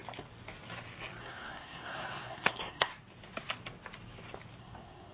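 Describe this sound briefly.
Paper notebook inserts being handled and slid into a leather notebook cover: soft rustling and crinkling with scattered small clicks and taps.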